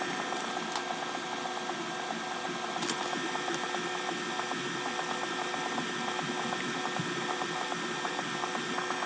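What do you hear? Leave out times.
Creality Ender-3 S1 Pro 3D printer running as a pen plotter, a steady hum from the machine with a couple of faint clicks.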